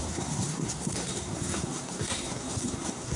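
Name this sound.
footsteps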